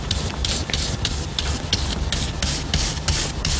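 Paintbrush loaded with white paint dabbing and brushing over a paper doily on paper, a faint scratchy stroke about four times a second.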